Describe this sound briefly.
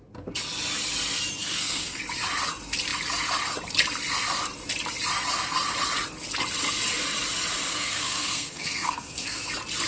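Kitchen tap running steadily into the sink while dishes are rinsed, with a few sharp clinks of dishes.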